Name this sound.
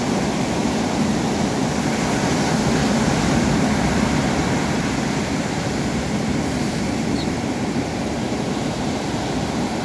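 ocean waves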